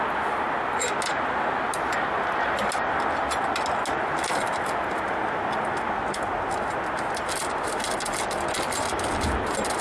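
Scattered, irregular light metal clicks and taps from bolts, nuts and brackets being handled and fitted by hand as a running board tube is attached to its mounting bracket, over a steady background hiss.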